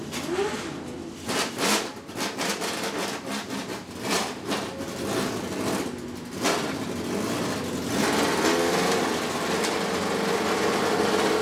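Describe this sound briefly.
Ligier JS2's Cosworth DFV 3.0-litre V8 race engine starting and warming up.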